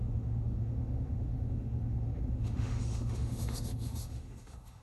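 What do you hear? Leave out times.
Steady low rumble of a car cabin on the move.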